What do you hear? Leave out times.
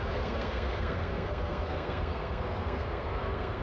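Four-engined Boeing 747-400 jet airliner on final approach, its engines making a steady rumble and rush.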